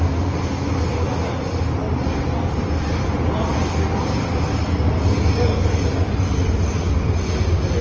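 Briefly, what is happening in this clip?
Interior running noise of an MTR M-train electric multiple unit between stations.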